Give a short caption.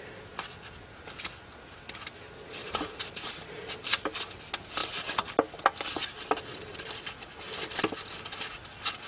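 Origami paper crinkling and crackling as fingers fold and crease it, in quick irregular crackles with a few sharper snaps.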